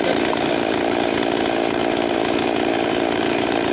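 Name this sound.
chainsaw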